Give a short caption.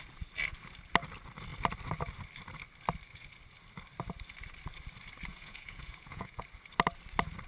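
Mountain bike rattling and clattering down a rocky dirt trail, with irregular sharp knocks as the wheels hit rocks and roots over a steady low rumble of wind and tyre noise.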